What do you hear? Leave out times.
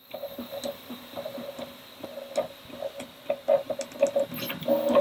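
Prusa i3 MK3S 3D printer with an MMU2S multi-material unit at work.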